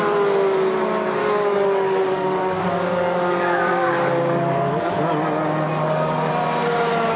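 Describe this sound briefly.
Racing car engines running at speed trackside, their notes falling in pitch several times as cars brake or pass. Tyres squeal in places.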